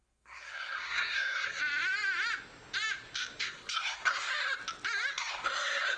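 Newborn baby, minutes old, crying, starting about half a second in after a near-silent pause. The wails waver up and down in pitch, with a few short breaks.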